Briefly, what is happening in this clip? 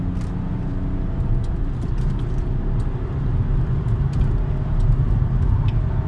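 Car engine and road noise heard inside the cabin while driving at speed on a race circuit, the engine note shifting in pitch several times with throttle and gear changes.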